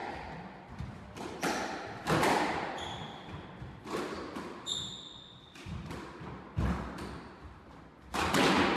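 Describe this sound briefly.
Squash rally.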